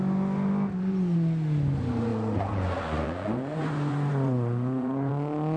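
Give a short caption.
Rally car engines revving hard on a tarmac street stage. The engine note climbs and drops again and again as the cars accelerate through the gears and slow for corners.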